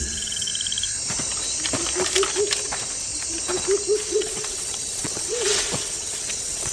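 Night-forest ambience of animal calls: a pulsing high trill that stops about half a second in, then short warbling low calls in little runs, scattered clicks, and a louder burst of calls and rustling near the end.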